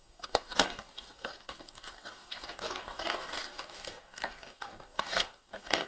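Small white cardboard box being opened and a black power adapter drawn out of it: cardboard and packaging rustling and crinkling, with a sharp tap near the start and another about half a second in.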